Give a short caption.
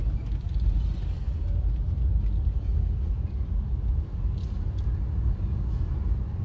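Steady low rumble of a moving car, engine and road noise heard from inside the cabin.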